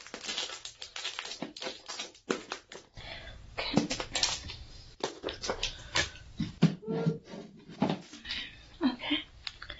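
Close handling noises: crinkling and rustling as felting wool and its plastic-wrapped packet are pushed into a plastic storage box. Light clicks and knocks come as the box is handled and set down on a shelf.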